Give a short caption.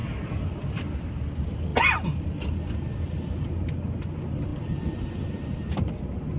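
Steady road and engine noise inside a moving Suzuki car's cabin. A few sharp knocks cut through it.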